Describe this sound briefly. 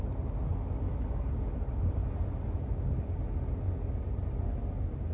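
A car driving slowly on a paved road: a steady low rumble of road noise with a fluttering, wind-like edge.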